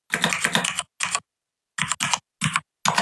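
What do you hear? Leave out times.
Typewriter-style keystroke sounds, one crisp clack for each key typed on a computer keyboard set to sound like an old typewriter. They come in quick runs of typing broken by short pauses.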